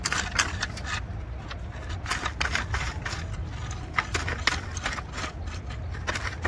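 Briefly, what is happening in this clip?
A long-handled hand tool raking and scraping through dry, cloddy soil in repeated strokes.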